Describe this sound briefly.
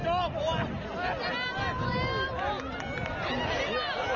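Spectators near the microphone chattering, several voices overlapping and the words indistinct.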